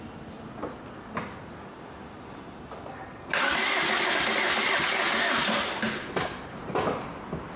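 Starter motor cranking the Fiat Doblo's 1.3 Multijet diesel engine in a fast, even rhythm for about two and a half seconds without it starting, then stopping, followed by a few short knocks. The engine tries to catch, but the battery voltage is too low.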